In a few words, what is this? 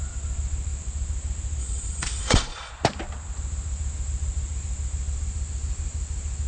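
slingshot shot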